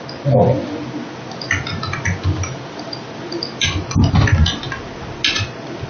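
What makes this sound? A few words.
keyboard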